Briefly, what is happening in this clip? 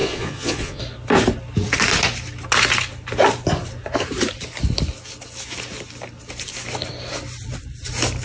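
Handling of a cardboard gift box and a cotton dust bag: intermittent short rustles, scrapes and taps as the lid comes off and the bag is lifted out and opened.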